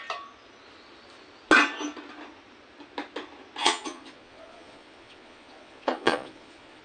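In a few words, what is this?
dishes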